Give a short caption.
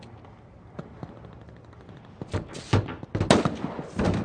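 Gunfire in a film battle: a few faint distant shots.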